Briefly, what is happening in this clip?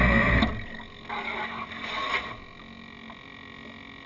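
A twin-motor electric RC boat (two Graupner Speed 600 Eco motors) running in two throttle bursts with water rushing and splashing past the hull.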